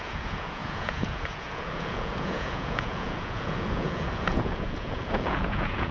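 Wind buffeting the microphone of a handlebar-mounted camera on a moving road bike, a steady rushing with low rumble, with a few light clicks.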